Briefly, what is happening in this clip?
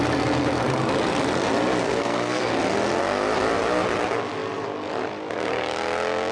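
A pair of twin-cylinder drag motorcycles launching and accelerating hard down the strip, the engine note climbing several times as they shift.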